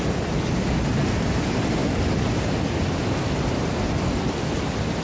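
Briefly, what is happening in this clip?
Steady rush of wind and ocean surf breaking on the beach.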